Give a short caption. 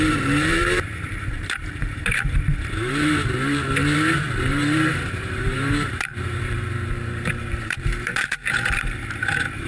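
Snowmobile engine running under the rider, its note rising and falling as the throttle is opened and eased off.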